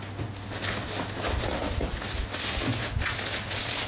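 Bubble wrap and plastic packaging crinkling and rustling as a parcel is handled and cut open with a knife, with scattered crackles and short squeaks. The rustling is loudest near the end.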